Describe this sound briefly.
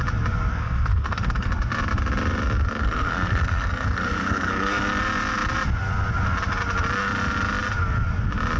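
Kawasaki KDX220 two-stroke single-cylinder dirt bike engine running under way, heard from the rider's helmet camera.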